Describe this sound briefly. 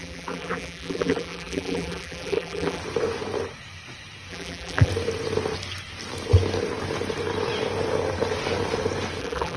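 Tap water running into a sink while gloved hands squeeze and rinse a soapy sponge: wet squishes and the crackle of suds over the steady stream.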